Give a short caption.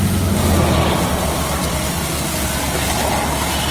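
Multihog tool carrier's diesel engine running steadily under load, driving the hydraulic Mulag cable-barrier mower heads as they cut grass. The sound swells briefly a few times.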